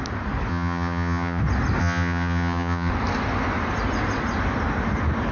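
Steady outdoor background rumble and hiss by a lagoon, with a few faint high bird chirps about three seconds in.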